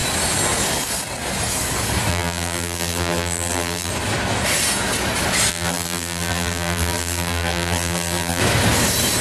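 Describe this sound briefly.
Loaded freight cars of a rock train rolling past close by: a steady rumble of steel wheels on rail with clattering wheel strikes.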